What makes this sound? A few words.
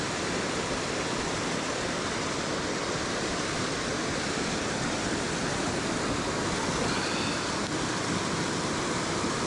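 waterfall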